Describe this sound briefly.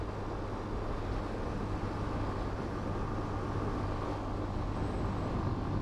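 Yamaha Fazer 250's single-cylinder engine running at a steady highway cruise, mixed with the steady rush of wind and road noise over the rider's microphone.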